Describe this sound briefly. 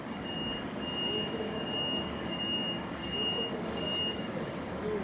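Electric trolley bus creeping into an underground busway: a steady rumble with a faint whine that rises and falls as it moves.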